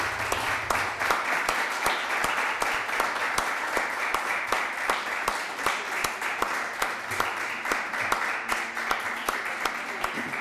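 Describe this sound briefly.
Small audience applauding, many hands clapping steadily and densely.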